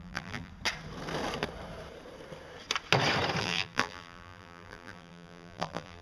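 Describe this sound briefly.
Skateboard wheels rolling on concrete, broken by many sharp clacks and impacts as the board is popped, lands and hits the wooden ramps and box.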